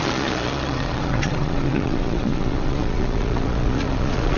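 Caterpillar C7 inline-six diesel engine idling steadily while it warms up toward operating temperature. A few light knocks sound over the idle.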